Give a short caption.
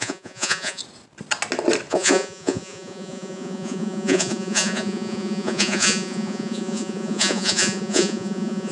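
Hot Wheels die-cast metal cars handled in a clear plastic compartment case: irregular clicks and clacks as cars are pulled from and pushed into the plastic slots.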